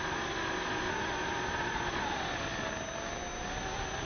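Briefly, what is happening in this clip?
Hubsan X4 mini quadcopter's motors and propellers buzzing in flight, their whine shifting in pitch with throttle.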